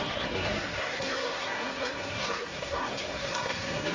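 A horn sounds, held for about a second and a half from about a second in, with a shorter toot near the end. Under it, crab curry frying in an iron wok while it is stirred with a metal ladle.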